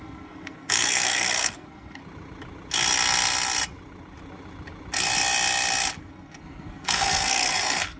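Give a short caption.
Cordless impact wrench hammering on the lug nuts of a centre-pivot irrigator wheel.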